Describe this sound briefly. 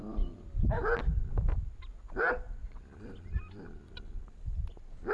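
Animal calls in several bursts of rapid, short repeated notes, separated by brief pauses.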